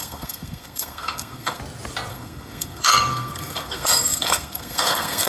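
A coonhound gives one short, high-pitched whine about two and a half seconds in, amid rustling and crunching of dry leaves and short breathy sounds.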